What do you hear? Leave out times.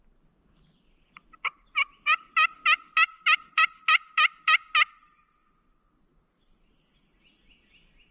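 Turkey yelping.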